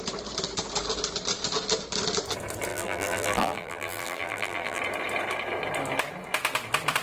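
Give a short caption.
A crowd of glass marbles rolling down a zigzag groove carved in a wooden track.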